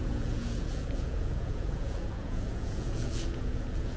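City street ambience dominated by a steady low rumble, with a short hiss about three and a half seconds in.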